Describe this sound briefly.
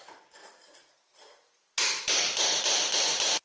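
A hammer striking a steel chisel held against a wall, chiselling a hole into it: a few lighter taps.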